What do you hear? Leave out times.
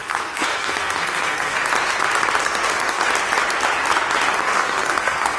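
Audience applauding.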